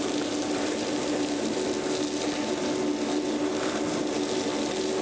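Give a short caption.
Ruwac FRV1400 explosion-proof industrial vacuum, driven by a 5 hp explosion-proof motor, running steadily while its hose nozzle sucks up sand and fine dust: a steady rush of air with a hum.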